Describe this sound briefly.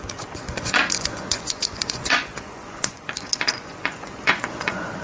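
Irregular sharp clicks and small scrapes of a precision screwdriver working the screw terminals of a small plug-in Phoenix terminal block, tightening the wire leads down, with fingers handling the connector and wires.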